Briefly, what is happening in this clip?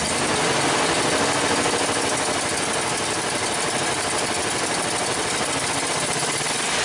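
Chevrolet Express 6.0-litre V8 idling roughly with a bad misfire, skipping like crazy, while the scan tool counts misfires on two cylinders.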